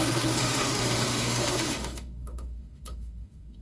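Singer sewing machine running steadily as it stitches a seam, stopping about two seconds in. One light click follows about a second later.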